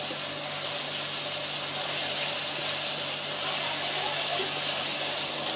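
Chicken hearts and onions sizzling in oil in a frying pan, a steady hiss.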